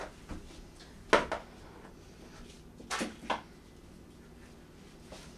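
Kitchen clatter of a drawer and utensils being handled: a few sharp knocks, the loudest about a second in, then two more around three seconds in.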